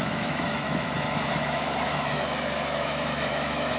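Engine of a self-propelled boom sprayer running steadily as the machine drives and sprays.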